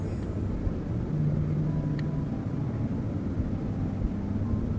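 Wind rumbling on the microphone across open water. About one and a half seconds in, a low hum from the bass boat's electric trolling motor runs for roughly a second.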